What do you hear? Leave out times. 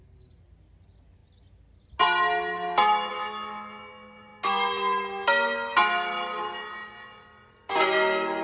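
Swinging church bells from a five-bell set in E-flat (Crespi, 1853), rung in a short solemn concert.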